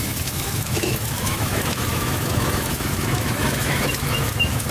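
Fried noodles and eggs sizzling on a large flat wok, over a steady low hum and faint voices. A short run of faint high beeps comes near the end.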